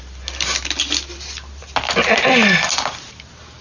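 Light clicks and rattles of small metal e-cigarette batteries and parts being handled on a tabletop, with a brief murmured voice about halfway through.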